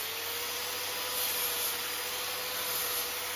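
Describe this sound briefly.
Angle grinder cutting a steel bar clamped in a bench vice.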